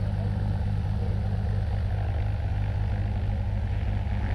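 Cessna 182 Skylane's six-cylinder piston engine and propeller running steadily at ground idle, heard close up as an even low drone.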